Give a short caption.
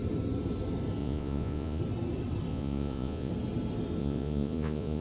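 Steady in-flight cabin noise of a Boeing 787 airliner heard from inside its lavatory.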